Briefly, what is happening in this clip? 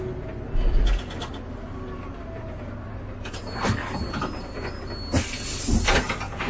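City bus heard from inside, its engine running with a steady low hum.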